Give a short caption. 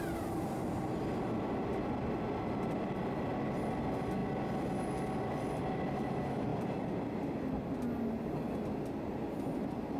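Sanriku Railway diesel railcar running along the track, heard from inside the car: a steady rumble of wheels and engine.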